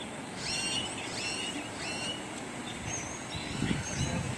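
Small birds chirping: three quick, repeated chirps in the first half, then thinner high whistled notes, over a steady outdoor background hiss. A brief low rumble comes about four seconds in.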